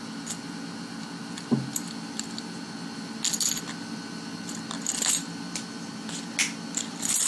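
A bunch of metal keys jingling and clinking in short, scattered bursts as a kitten bats and drags them across carpet, with the loudest jangle near the end.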